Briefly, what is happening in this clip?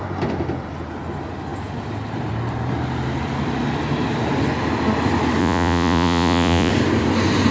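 Road traffic passing on a street.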